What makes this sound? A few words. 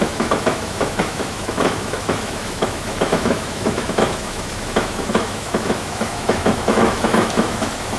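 rain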